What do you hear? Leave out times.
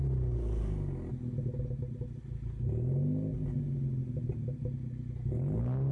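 Ford Focus ST exhaust through a Borla Pro XS muffler: the engine idles steadily.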